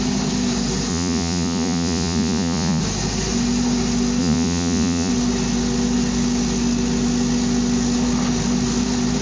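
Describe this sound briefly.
Volvo EC210DL crawler excavator's diesel engine running steadily as the machine works, a constant loud hum.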